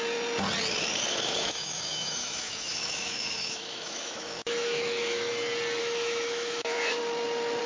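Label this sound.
miter saw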